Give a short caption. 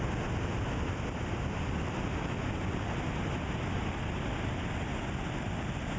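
Waterfall pouring over a rock ledge: a steady, loud rushing of falling water that does not change.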